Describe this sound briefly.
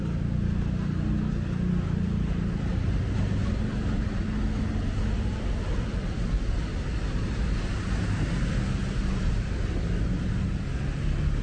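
Steady traffic on a rain-wet multi-lane road: engines of cars and motorbikes with tyres hissing on the wet asphalt.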